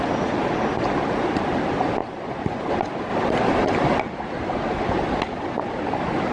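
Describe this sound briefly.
A pestle knocking into a mortar as red chilies are pounded.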